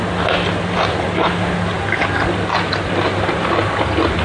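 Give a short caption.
Close-up mouth sounds of a person biting and chewing raw shrimp marinated in fish sauce (goong chae nam pla) and fresh greens.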